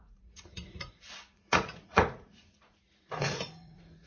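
Kitchen clatter: several sharp knocks and clinks of cutlery and kitchenware being picked up and handled on a counter, with a longer rattle a little after three seconds in.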